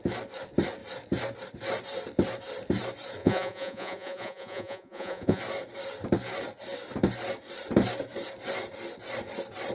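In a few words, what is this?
hand plane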